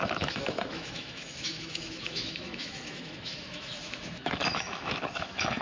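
Wet scrubbing and handling sounds from hands, a rag and a toothbrush worked in a plastic bucket of cleaning liquid. The strokes come in a burst at the start and another about four seconds in, with a quieter stretch between.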